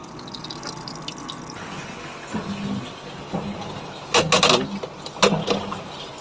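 Water running into the tub of an LG TurboDrum top-load washing machine during a test cycle, with short low motor hums about once a second from about two seconds in. A loud plastic clatter comes about four seconds in as the lid is lifted.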